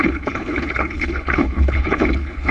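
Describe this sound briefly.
Water rushing and splashing against the hull of a Laser sailing dinghy under way, with many small splashes, over a steady rumble of wind on the microphone.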